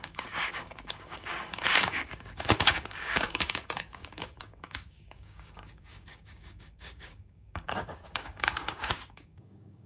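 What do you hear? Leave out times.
Foil-lined plastic sheet-mask pouch being handled, crinkled and torn open along its top strip by hand, in several rustling bursts with sharp crackles.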